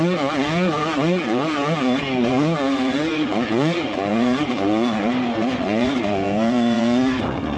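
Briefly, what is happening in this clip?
A 2024 KTM 300XC's single-cylinder two-stroke engine, revving up and down constantly as the throttle is worked on a steep dirt trail.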